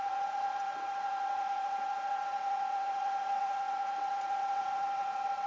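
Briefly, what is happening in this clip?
A steady, unchanging high-pitched whine: one held tone with fainter higher tones above it, from a powered machine or electrical device in the workshop, with a few faint ticks.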